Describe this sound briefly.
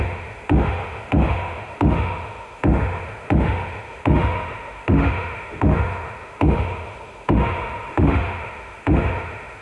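Basketball being dribbled on a hardwood gym floor, each bounce a sharp thud that rings on in the big hall.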